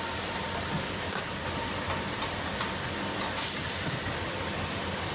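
Automated assembly machine running amid steady machine noise, with a few sharp clicks and two short bursts of air hiss, about three and a half seconds in and near the end, typical of pneumatic cylinders exhausting.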